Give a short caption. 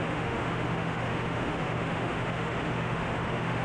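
Steady hiss-like background noise with a constant low hum underneath and no distinct events.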